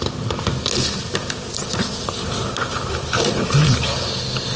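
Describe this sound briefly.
Lectern microphone picking up small clicks and rustles.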